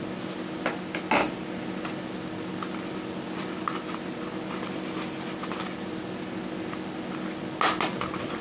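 Plastic toy binoculars handled on a tabletop: a few soft clicks and knocks, then two sharp plastic clicks in quick succession near the end, over a faint steady hum.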